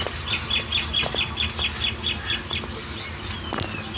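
A bird calling a quick run of about a dozen high, evenly spaced chirps, about four or five a second, then a few more scattered calls. A few sharp clicks and knocks sound over them, the loudest near the end.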